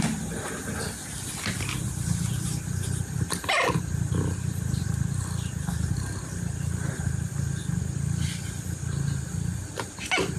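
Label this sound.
cat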